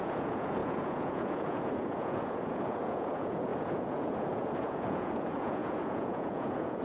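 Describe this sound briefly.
Wind buffeting the microphone: a loud, steady rushing noise.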